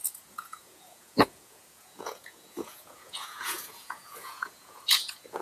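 A person chewing fried fish close to the microphone: quiet, irregular chewing and mouth sounds with small clicks, a sharper click about a second in and another near the end.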